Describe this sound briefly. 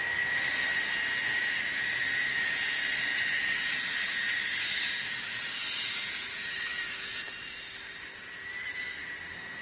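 Battery-powered toy trains running on plastic track: a steady high-pitched motor whine over the running noise of the wheels. The Tomy Skarloey's drive unit is the whiny one, while the Trackmaster Rheneas runs quietly.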